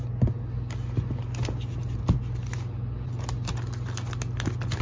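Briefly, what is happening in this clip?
Packaging handled by hand: a paper gift bag and clear plastic wrapping rustling and crinkling.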